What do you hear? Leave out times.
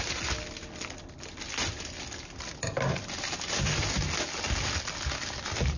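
Clear plastic produce bag crinkling as it is snipped open with kitchen scissors and the sweet potatoes are pulled out of it.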